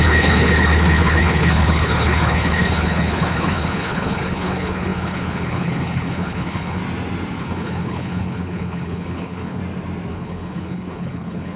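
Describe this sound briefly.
Transport for Wales Class 158 diesel multiple unit pulling away from the platform.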